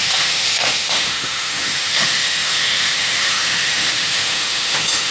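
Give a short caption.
Marinated chicken pieces sizzling steadily in hot gingelly (sesame) oil in a clay pot, with a spoon stirring them and knocking against the pot a few times.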